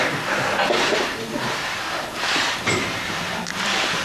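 A man's heavy breathing under exertion, several breaths in and out, during dumbbell pullover reps, with a few faint clicks.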